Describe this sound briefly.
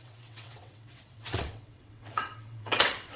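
Wooden sticks and a hot foil-wrapped wood round being handled on a wood-and-wire rack.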